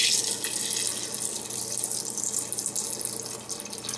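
Water poured from a pitcher into a stainless-steel pot of Saskatoon berries, splashing over the berries; the pour grows steadily quieter as the stream thins.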